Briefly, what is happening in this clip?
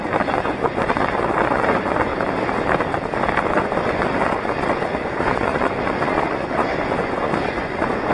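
Wind rushing over the microphone of a helmet-mounted camera on a moving inline skater, mixed with the rolling noise of skate wheels on asphalt and scattered small clicks.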